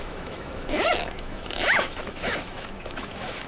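A zipper, likely on a scripture case, pulled open in two quick strokes about a second apart, the second louder, with light rustling after.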